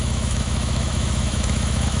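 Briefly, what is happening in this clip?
Harley-Davidson Fat Boy's V-twin engine idling steadily, its exhaust giving a loud, even, low pulsing beat.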